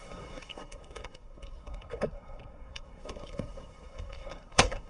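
Plastic trim cover on a Ford F-150 rear door being pried off by hand: small clicks and rubbing of plastic, a firmer click about two seconds in, then a loud sharp snap near the end as its retaining clips pop free.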